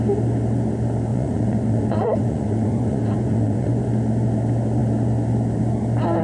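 A steady low hum under a haze of hiss, as on an old camcorder tape. Two short voice sounds break through it, one about two seconds in and one near the end.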